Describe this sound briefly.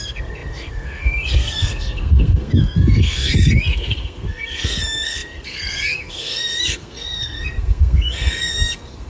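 Mute swan cygnets peeping: many short, high chirps overlapping without a break. Intermittent low rumbles run underneath.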